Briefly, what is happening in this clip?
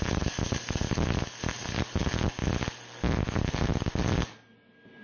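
MIG welding arc on aluminum from a Lincoln Magnum 100SG spool gun: a continuous crackle that sounds good for a well-set arc.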